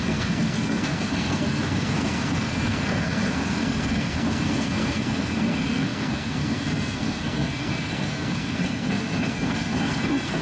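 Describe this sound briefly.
Freight cars of a passing CSX mixed manifest train rolling by close: a steady rumble of steel wheels on the rails, with faint high ringing tones and occasional clicks.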